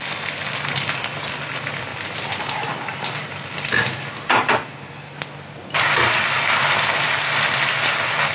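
Small semolina puris deep-frying in hot oil, a steady sizzle as a wire skimmer presses them down so they puff up. There are a couple of sharp clicks about halfway through, and the sizzle is louder in the last few seconds.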